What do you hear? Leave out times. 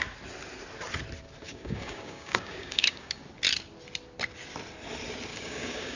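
Cardboard being cut to a straight edge along a drywall square: scattered clicks and knocks.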